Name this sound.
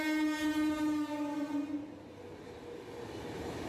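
train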